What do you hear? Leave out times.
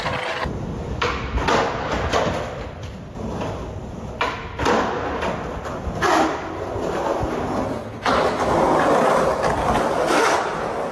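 Skateboard wheels rolling on pavement in several stretches, broken by a series of sharp clacks and slaps of the board hitting the ground, as on repeated tries and bails on a hill.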